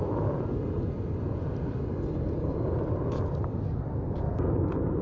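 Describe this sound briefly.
Wind rumbling steadily on a helmet-mounted GoPro microphone as the wearer moves about.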